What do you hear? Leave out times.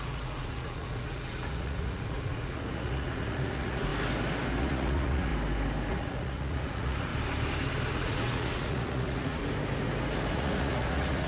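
A vehicle's engine hums steadily at low speed, heard from inside the cabin.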